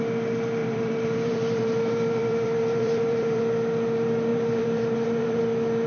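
Steady mechanical hum with one constant mid-pitched tone and a fainter lower one beneath it, unchanging in level.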